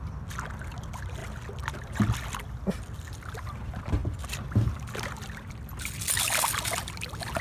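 A hooked fish splashing and thrashing at the water's surface as it is reeled to the boat, with a loud burst of splashing about six and a half seconds in.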